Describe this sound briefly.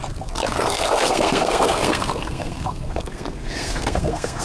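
Water splashing and sloshing at the side of a boat as a hooked lake trout thrashes at the surface and is grabbed by hand, with scattered knocks and clicks.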